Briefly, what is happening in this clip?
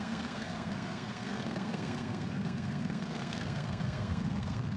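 Twin jet engines of F-15 fighters whining steadily at idle.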